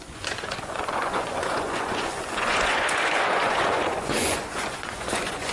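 A large sheet of newsprint rustling and crinkling as it is lifted off a print and handled, loudest about halfway through.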